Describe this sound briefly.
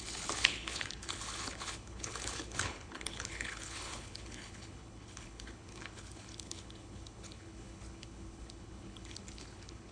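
Hands squishing and kneading slime mixed with glitter, sequins, beads and pom-poms, making irregular crinkling and crackling sounds.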